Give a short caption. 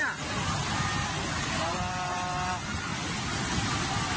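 Swollen flash-flood river rushing past, a loud, steady noise of muddy water throughout.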